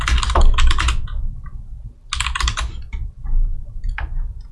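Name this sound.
keyboard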